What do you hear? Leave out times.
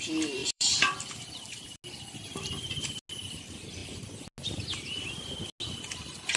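Birds chirping against rural background noise.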